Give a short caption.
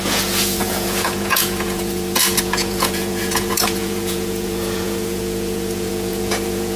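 Small sharp clicks and taps of a plastic clamshell socket adapter for a chip programmer and metal tweezers, handled while a flash chip is set into the socket.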